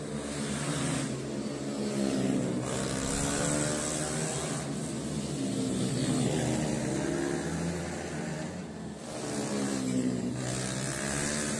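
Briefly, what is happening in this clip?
Racing motorcycle engines passing one after another, revving up and down as they go through the gears.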